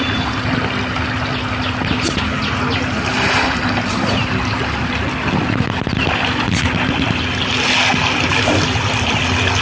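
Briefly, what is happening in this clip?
Pond water churning and splashing as a dense shoal of farmed fish thrashes at the surface competing for feed, a steady watery rush.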